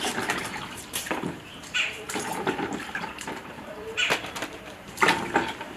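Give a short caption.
Potatoes being washed by hand in a bucket of water.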